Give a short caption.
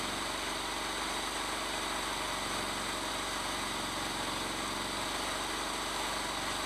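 The engine of a chainsaw mill running steadily, its pitch wavering slightly from time to time.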